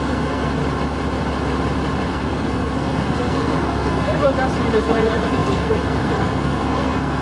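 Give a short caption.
City bus engine idling at the curb, a steady low hum under street traffic noise, with faint voices in the background.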